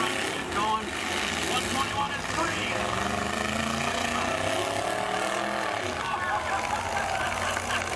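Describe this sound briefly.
Engines of full-size demolition derby pickup trucks running and revving, rising and falling in pitch as the tangled trucks strain against each other.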